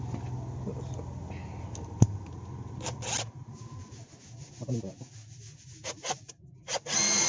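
Scattered light clicks and taps, then, near the end, a cordless drill starts and runs steadily with a high whine as it drills into a broken-bolt hole in a metal bracket plate on the engine's front.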